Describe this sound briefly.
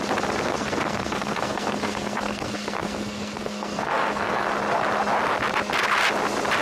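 An 8 hp outboard motor running at full throttle, driving an inflatable canoe at top speed, with bursts of rushing water and wind noise over its steady note.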